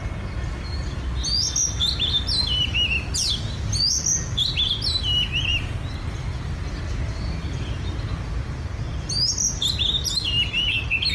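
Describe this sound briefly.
Oriental magpie-robin singing in runs of quick, varied whistled phrases, many sliding down in pitch.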